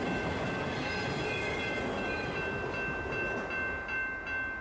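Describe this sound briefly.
Freight train autorack cars rolling past: a steady rumble of wheels on rail.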